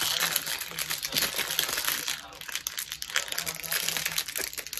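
Packaging crinkling and rustling while parts are handled during unboxing: a steady run of irregular small crackles and ticks.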